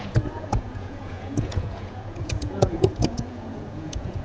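Typing on a computer keyboard: irregular keystrokes coming in short runs.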